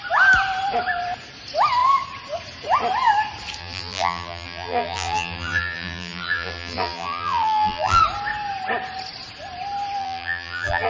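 Gibbons calling: a run of whooping notes, each swooping sharply up and then holding or falling, about one a second, with a few sharp clicks among them.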